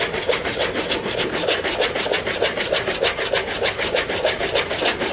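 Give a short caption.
A shoe finishing machine's spinning wheel runs against a shoe's sole edge with a steady hum and one held tone.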